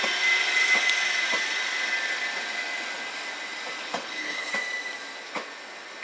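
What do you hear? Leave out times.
Stansted Express Class 379 Electrostar electric train running past along the platform.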